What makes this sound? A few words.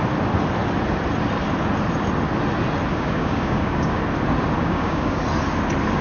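boat engine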